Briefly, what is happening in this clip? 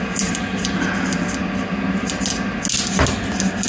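Small metal clicks and scrapes as a brass fitting is worked by hand into the rubber inner tube of a shower hose, over a low steady hum.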